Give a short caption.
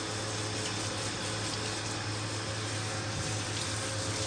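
Water spraying steadily from a handheld shower sprayer onto a wet dog's coat and splashing on a stainless steel grooming tub, with a steady low hum underneath.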